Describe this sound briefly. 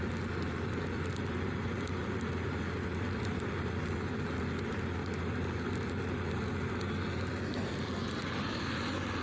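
Propane torch burning steadily with a constant rushing noise as its flame blasts into a stack of firewood to light it.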